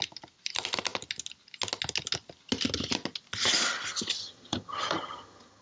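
Typing on a computer keyboard, quick bursts of keystrokes for about three and a half seconds, followed by a couple of brief rustling noises.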